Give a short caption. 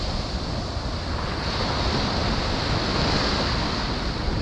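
Small sea waves breaking and washing up the shore, with wind rumbling on the microphone throughout.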